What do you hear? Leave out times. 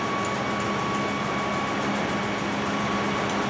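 Ship's engine-room machinery running.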